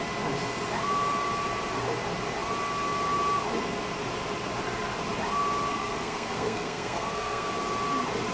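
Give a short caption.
Stratasys Connex 500 PolyJet 3D printer running: the print head carriage sweeps back and forth over the build tray.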